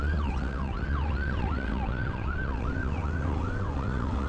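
Police siren on a fast yelp, each sweep falling in pitch, about three a second, with a vehicle engine running underneath.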